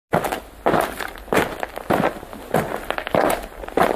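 Footsteps of a person walking at a steady, brisk pace on a concrete sidewalk in sneakers, about seven evenly spaced steps starting a third of a second in.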